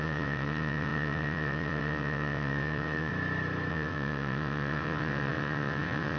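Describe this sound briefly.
Side-by-side UTV engine running at a steady pace.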